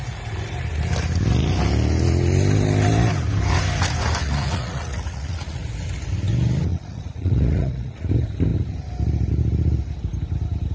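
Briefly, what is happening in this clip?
Adventure motorcycle's engine revving and running hard off-road, its pitch rising and falling with repeated throttle blips and a few choppy on-off bursts.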